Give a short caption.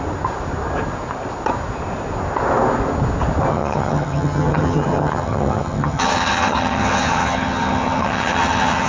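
Tennis balls struck by rackets in a rally on an outdoor court: scattered sharp pocks over outdoor background noise.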